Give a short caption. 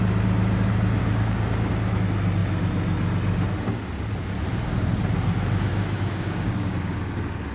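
Heavy diesel engines of a dump truck and a small bulldozer running steadily with a low hum.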